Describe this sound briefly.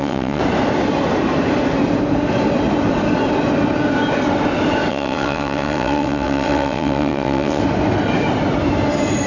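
Double-stack intermodal freight train passing close at speed: steel wheels rolling loudly over the rails, with a steady ringing squeal from the wheels.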